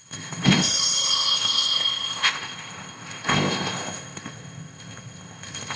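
A door opening with a ringing, bell-like tone that lasts about a second and a half, a click, then a heavier thud about three and a half seconds in, heard in a large, echoing room.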